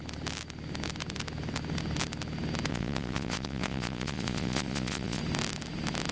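Light aircraft piston engine droning steadily in cruise, heard faintly through the cockpit intercom under a hiss of static.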